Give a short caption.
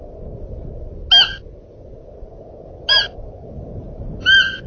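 Siberian musk deer calling.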